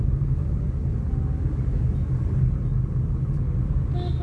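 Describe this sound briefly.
Moving road vehicle running with a steady low rumble.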